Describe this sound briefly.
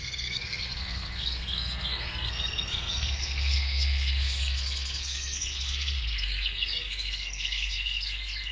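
Many domestic canaries singing at once in their show cages, a continuous chorus of overlapping chirps and trills, with a low rumble underneath.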